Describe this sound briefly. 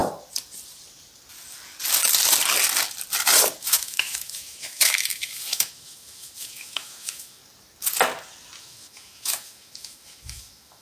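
Masking paper and tape being torn and peeled off freshly spray-painted sheet-metal stove parts, in scattered bursts of tearing and crinkling.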